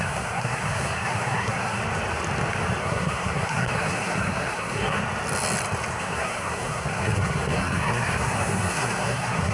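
Wind rumbling on a bicycle-mounted camera's built-in microphone while riding, a steady low buffeting with a faint hiss above it and a few small clicks.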